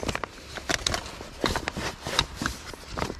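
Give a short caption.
Irregular clicks, scuffs and rustles of a person moving about on foot and handling gear.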